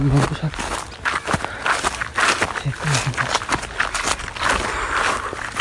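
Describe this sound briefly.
Footsteps on dry grass and dirt: a quick, irregular run of sharp crunches, with a man's voice speaking a few short phrases over them.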